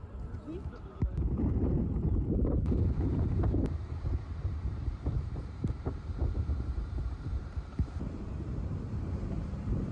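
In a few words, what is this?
wind noise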